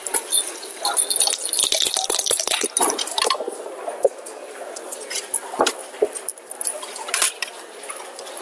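Backgammon dice rattled in a cup and rolled onto the board, making a quick cluster of clicks about one and a half seconds in. A few single sharp clacks follow as checkers are set down on the board.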